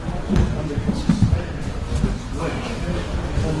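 Bodies thudding on grappling mats during jiu-jitsu training: several dull impacts about half a second apart in the first half.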